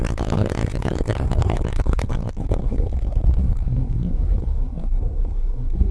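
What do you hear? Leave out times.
Car engine, tyre and road noise heard from inside the cabin of a car driven hard on a coned course.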